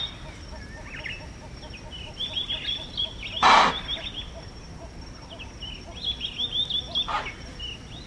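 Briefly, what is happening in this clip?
Impala alarm calls: loud, explosive chuffs given on detecting a predator. There are five short chuffs.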